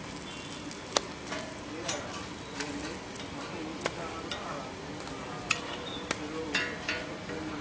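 Layered parathas frying on a flat iron griddle with a faint steady sizzle, broken by sharp irregular clicks of a metal spatula and the breads being flipped against the griddle.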